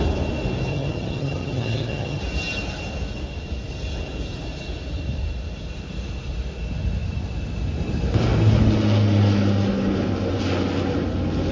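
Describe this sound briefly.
Aircraft engines across an airfield with wind rumbling on the microphone.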